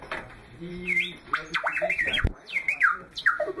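R2-D2 astromech droid sounding its beeping, whistling voice through its speaker: a low beep about a second in, then a quick string of chirps that rise and fall, with a sharp click midway.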